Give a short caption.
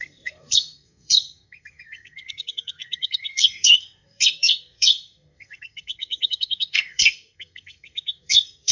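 Caged kecial kombo (cucak kombo) songbird singing in quick rolling trills broken up by loud, sharp single notes, phrase after phrase with short pauses between.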